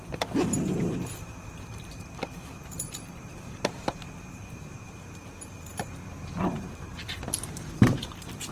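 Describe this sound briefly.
Boxer, Cane Corso and pit bull terrier puppies play-fighting.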